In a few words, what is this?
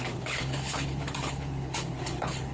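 plant handling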